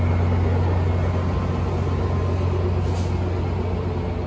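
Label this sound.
locomotive engine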